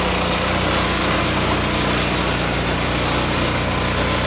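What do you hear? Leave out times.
Truck-mounted wheelie-bin washer running, its high-pressure wash system spraying water inside an upturned commercial bin: a steady machine drone under a loud hiss of spray.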